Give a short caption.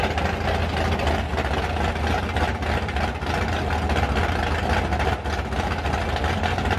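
Drag-racing engines idling.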